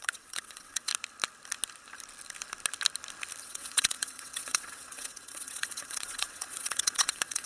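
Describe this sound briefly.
Raindrops striking the housing of a motorcycle-mounted camera while riding in rain.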